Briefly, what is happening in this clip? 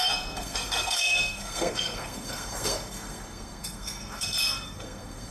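Stainless steel parts of a Sunmile SMG33 electric meat grinder (grinding head, auger, cutting plate, trays) clinking, scraping and knocking as they are handled and fitted together during assembly, in scattered bursts of ringing metallic clinks.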